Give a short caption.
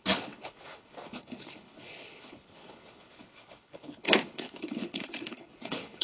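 Gear being handled and set down on a metal camp table.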